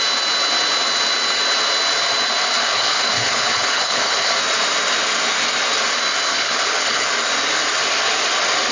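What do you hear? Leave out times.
Handheld belt sander, clamped upside down as a stationary sander, running steadily while the edge of a birch plywood longboard deck is pressed against the belt to sand it to shape. A thin high whine rides over an even whirring rasp.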